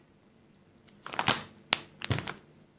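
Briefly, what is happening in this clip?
Plastic bag of unrefined cane sugar crinkling as it is handled.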